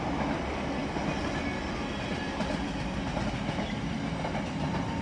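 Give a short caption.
Container freight wagons rolling steadily past, their wheels clattering over the rails.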